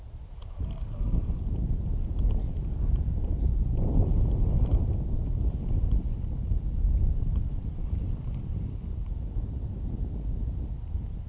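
Wind buffeting the microphone: a low rumble that builds a second or two in and is strongest through the middle, easing off toward the end.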